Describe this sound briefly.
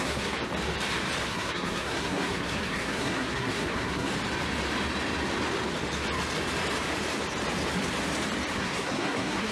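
Railroad cars rolling steadily past, the wheels clicking over the rail joints.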